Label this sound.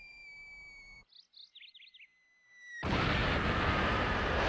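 explosion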